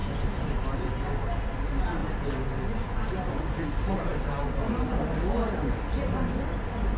coffee break at a cafe opposite the market, watching market activity, ambience
(Sony PCM D50, DPA4060)